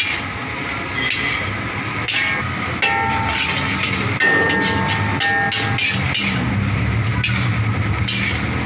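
Long-handled steel spatula repeatedly striking and scraping a large wok while stir-frying noodles, making a run of quick metallic clanks.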